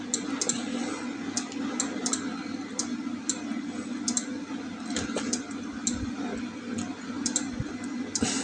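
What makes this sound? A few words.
computer mouse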